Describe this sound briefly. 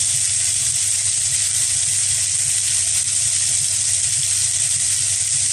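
Mini rotary tumbler running a wet wash: brass cartridge cases churn in water with detergent and citric acid inside the turning drum, a steady hiss-like rush over the motor's low hum.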